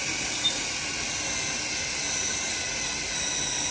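Cordless drill running steadily, its bit cutting a hole into a car's plastic bumper, with a steady high whine from the drill.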